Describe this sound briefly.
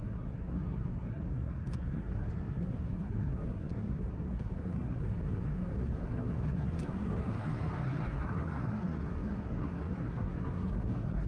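A car driving, with a steady low road and engine rumble that grows gradually louder.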